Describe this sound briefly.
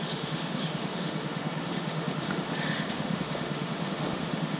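Outdoor lakeside ambience: a steady low background noise with small birds chirping and singing throughout.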